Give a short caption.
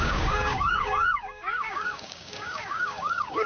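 Emergency vehicle siren in a fast yelp.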